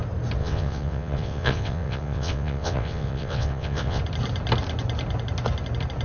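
Kitchen knife working through the hard rind and flesh of an acorn squash, giving scattered short cracks and clicks as the blade is pushed and rocked down. A steady low hum runs underneath.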